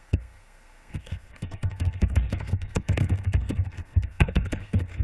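Computer keyboard typing: a couple of single keystrokes, then a quick, steady run of keystrokes starting about a second in.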